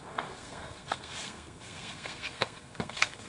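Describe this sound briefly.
Paper pages of a handmade journal being handled and turned.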